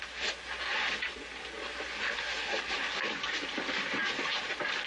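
Rustling of clothes and shoes being handled, with scattered small clicks and knocks.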